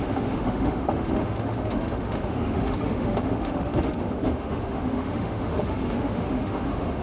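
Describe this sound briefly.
Yamaha golf cart driving steadily along a gravel lane: its drivetrain runs with a steady drone, with tyres on gravel and scattered clicks and rattles.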